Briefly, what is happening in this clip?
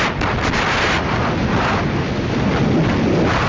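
Wind rushing over a helmet-mounted camera's microphone during a fast ski run, mixed with skis scraping over packed snow.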